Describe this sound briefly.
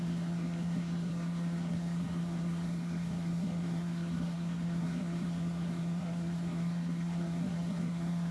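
Steady low hum with no other sounds in it.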